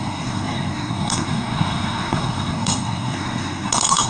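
Sharp clicks of taps on a phone's touchscreen. One comes about a second in and another just before three seconds, then a quick run of four or five near the end, over a faint steady hiss.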